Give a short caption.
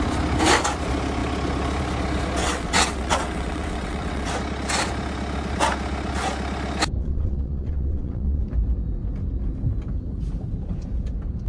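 A heavy vehicle's engine running steadily.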